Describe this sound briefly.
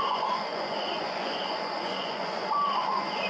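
Zebra dove cooing.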